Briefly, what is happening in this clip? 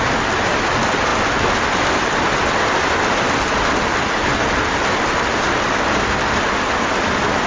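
Steady rain falling.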